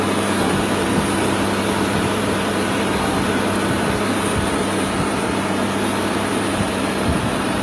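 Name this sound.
motor grader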